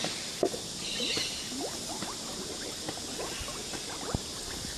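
Water on a crude-oil-slicked surface being disturbed: small drips and plops, with one sharp knock about half a second in.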